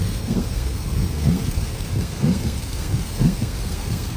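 Heavy rain on a moving car, heard from inside: a steady low rumble under a wash of rain noise. A short swish repeats about once a second, typical of windshield wipers on a fast setting.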